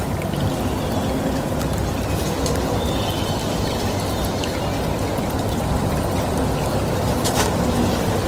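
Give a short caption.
Molten aluminium poured from a crucible into ingot moulds: a quiet trickling pour over a faint steady hiss.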